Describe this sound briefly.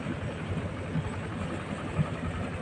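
Single-cylinder diesel engine running steadily under load, driving a corn sheller, with a constant rattle of whole corn cobs being threshed in the shelling drum.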